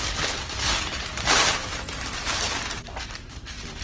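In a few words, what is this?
wrapping paper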